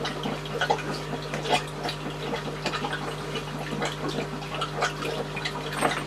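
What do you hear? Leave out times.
Water from a pump-fed hose trickling and splashing into a plastic bowl held in an aquarium, refilling the tank without stirring up the new substrate. A steady low hum runs underneath.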